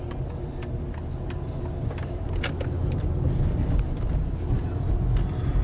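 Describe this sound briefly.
Car engine and road noise heard from inside the cabin while driving, a low rumble that grows slowly louder.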